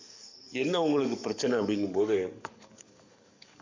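A man's voice speaking for about two seconds, starting about a second in. Before he speaks, a thin, steady, high whine is heard, which stops as the voice begins.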